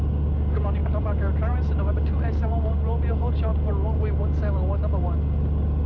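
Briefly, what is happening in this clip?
Cessna 182's piston engine and propeller running steadily at taxi power, heard inside the cabin.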